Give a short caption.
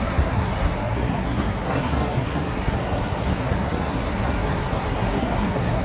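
Steady city street traffic noise: cars and other vehicles passing in a continuous rushing hum.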